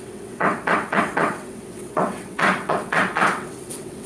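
Chalk striking and tapping a blackboard as a formula is written: about ten short, sharp knocks in irregular clusters, a few of them close together.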